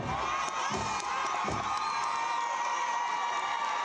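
Crowd in the stands cheering and screaming loudly in response to the stadium announcer's introduction of the marching band, with a few low thumps in the first two seconds.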